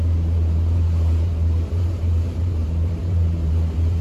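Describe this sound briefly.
Passenger ferry's engines running while under way: a loud, steady low drone heard from inside the cabin.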